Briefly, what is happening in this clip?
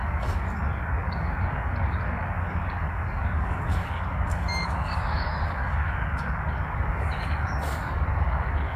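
Steady outdoor background noise with a low rumble, and a few faint, short bird calls.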